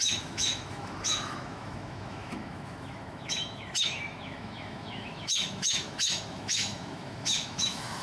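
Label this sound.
robin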